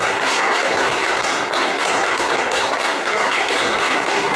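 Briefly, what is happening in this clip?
Audience applauding, many hands clapping steadily and evenly.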